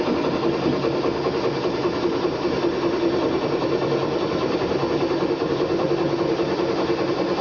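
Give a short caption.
Home-made bowl coring machine spinning a large, unbalanced block of wood while a coring knife is levered into it: the electric drive runs under load with a steady, fast rattling chatter from the cut.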